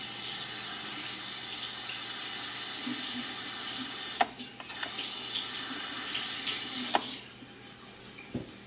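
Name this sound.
water tap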